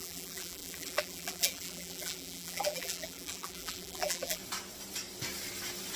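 A spatula scraping condensed cream of chicken soup out of a tin can: scattered clicks and scrapes against the can's metal, with a couple of soft wet plops about two and a half and four seconds in as globs of soup drop into the pan of turkey.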